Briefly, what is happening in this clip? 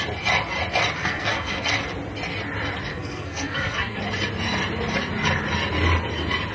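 A utensil being stirred quickly through thin liquid in a cooking pot, in rapid irregular scraping strokes against the pot.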